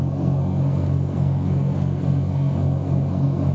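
Light aircraft's engine and propeller droning steadily, heard inside the cabin, with a gentle swelling and fading about twice a second.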